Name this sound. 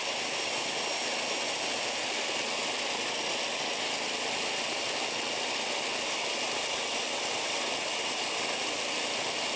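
jackhammer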